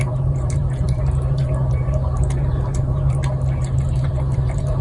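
A cat eating wet food from a plate: faint, irregular wet clicks and smacks of chewing and licking, over a steady low hum.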